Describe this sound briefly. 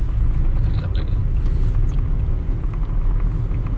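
A car's engine and road noise heard from inside the cabin: a steady low rumble while the car creeps forward in slow traffic.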